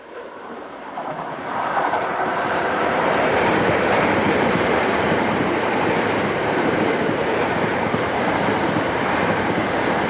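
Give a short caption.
A Greater Anglia Class 720 Aventra electric multiple unit passing through a station.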